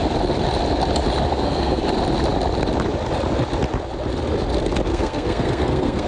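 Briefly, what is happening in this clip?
LEGO train running on plastic track, its wheels and motor making a steady rumble and rattle, heard close up from a camera riding on the train, with a faint high whine throughout.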